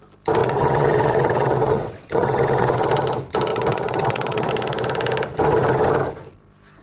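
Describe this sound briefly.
Craftsman 22-inch scroll saw running with its blade cutting through a thin wooden blank, a steady mechanical chatter like a sewing machine.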